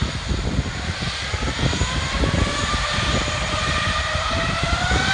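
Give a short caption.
Airbus A380's four Rolls-Royce Trent 900 turbofans spooling up for the takeoff roll.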